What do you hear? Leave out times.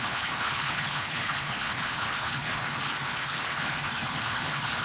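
Ford 302 V8 crate engine running steadily with no load during its camshaft break-in run, a short while after a cold start.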